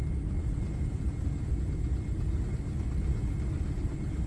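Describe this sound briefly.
Cabin noise of a Boeing 777-300ER on its landing rollout: a steady low rumble from the wheels on the runway and the GE90 engines, with a faint steady high whine.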